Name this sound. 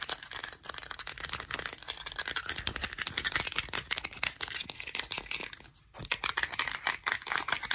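fingernail tapping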